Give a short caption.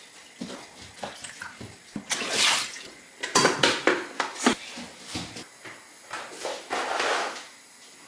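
Raw lamb ribs being washed with salt in a bowl of water at a stainless steel kitchen sink: hands rubbing and splashing the meat.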